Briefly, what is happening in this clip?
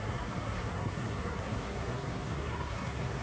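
Substation power transformer humming steadily, with several unchanging high tones over a dense low drone and rushing noise.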